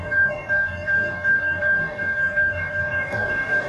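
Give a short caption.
Railway level-crossing bell ringing steadily in a regular pulse as the crossing signals activate for an approaching train.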